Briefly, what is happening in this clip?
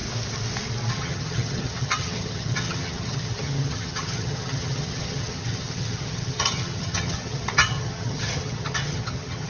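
Food sizzling on a teppanyaki griddle, with metal spatulas clicking and scraping against the hot plate every so often, over a steady low hum.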